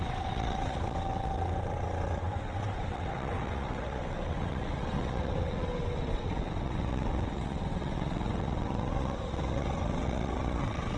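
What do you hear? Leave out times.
Racing go-kart's engine heard close up from an onboard camera on the kart, running hard with its pitch rising and falling as it accelerates and slows through the corners, over a steady rushing noise.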